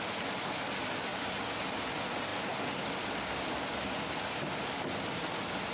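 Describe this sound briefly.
Heavy hail falling on garden soil and plants: a steady, dense hiss of small hailstones striking the ground, with a few sharper single ticks standing out.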